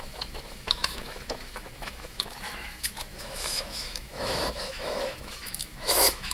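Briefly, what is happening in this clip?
A person slurping noodles and broth from a bowl.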